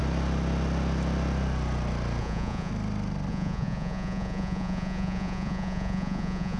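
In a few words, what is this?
generator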